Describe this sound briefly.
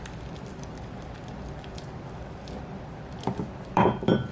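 A wooden spoon stirring and scraping thick yogurt with frozen blueberries in a glass jar.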